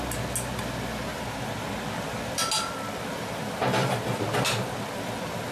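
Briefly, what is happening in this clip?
Chicken-kimchi broth simmering in a clay pot on a gas stove, a steady hiss with bubbling, while a metal bowl and wooden chopsticks clink against the pot a few times.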